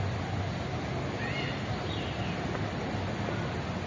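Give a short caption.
Outdoor park ambience.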